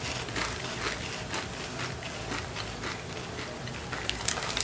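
Crunchy fried snack chips (De Todito mix) being chewed with closed mouths, a steady run of small, irregular crunches.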